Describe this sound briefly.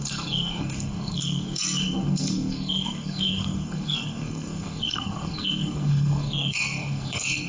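A person eating from a plate: scattered sharp clinks of a metal spoon against the plate, with soft chewing.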